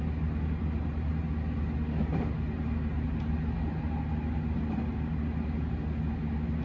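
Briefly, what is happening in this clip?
Cabin sound of a JR West 207 series electric commuter train with Mitsubishi IGBT inverters running along the line: a steady low rumble of wheels on rail, with a few irregular clacks over rail joints.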